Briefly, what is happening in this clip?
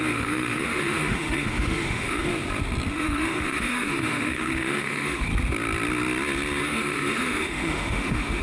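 A 450-class race quad's single-cylinder four-stroke engine running hard around a motocross track, revving up and down continually through corners and straights.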